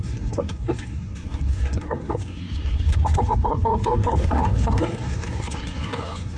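Hens clucking: a quick run of short, repeated clucks about two and a half seconds in, then a couple of rising calls near the end, over a few faint scattered clicks.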